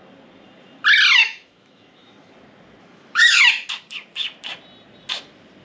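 Hand-reared Alexandrine parakeet chick giving two harsh squawks that fall in pitch, about a second in and again after three seconds. The second squawk is followed by a quick run of short, sharp calls. These are begging calls from a chick still asking for more food after a feeding.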